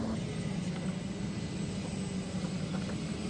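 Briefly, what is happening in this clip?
Diesel engine of an International log truck running steadily while the truck-mounted knuckleboom loader lifts logs onto the bunks; its pitch rises and falls a little as the hydraulics work.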